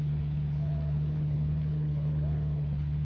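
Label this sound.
dune buggy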